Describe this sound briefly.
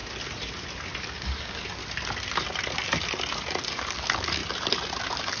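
Steady rain falling, a continuous hiss full of many small drop ticks.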